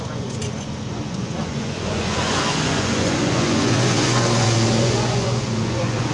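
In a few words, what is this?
arc welder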